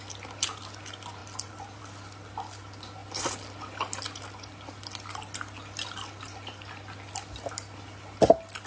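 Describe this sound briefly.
Close-miked wet eating sounds of raw marinated shrimp: sucking, chewing and the shells being peeled by hand. Many small sticky clicks and crackles, a few sharper than the rest, over a steady low hum.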